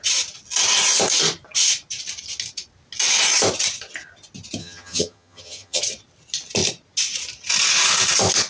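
A knife slicing through a block of floral foam: four main scratchy, hissing cuts, at the start, about a second in, about three and a half seconds in and near the end, with small scrapes and clicks between.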